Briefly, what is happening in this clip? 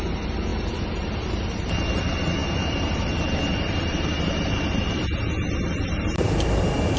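Helicopter turbine engine and rotor running at close range: a loud, steady heavy drone with a thin, steady high turbine whine over it.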